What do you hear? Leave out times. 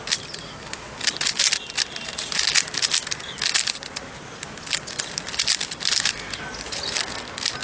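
3x3 Rubik's Cube being speed-solved by hand: rapid flurries of plastic clicks as the layers are flicked.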